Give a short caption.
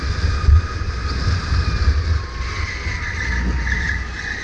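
Sodi RSX2 electric kart on the move: the motor's whine rises and falls in pitch with speed through the corners, over a steady low rumble.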